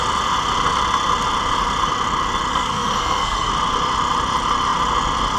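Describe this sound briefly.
ATV engine running at a steady, even speed while the quad rides along, with no revving or shifting.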